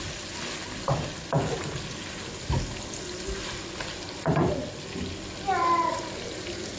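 Shrimp and scrambled egg sizzling in a hot frying pan, with a wooden spatula scraping and knocking against the pan a few times.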